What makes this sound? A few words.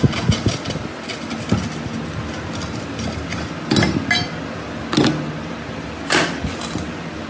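metal parts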